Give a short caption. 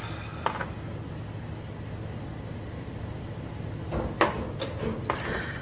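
Steady low room hum with a few sharp clicks of glass and tableware being handled.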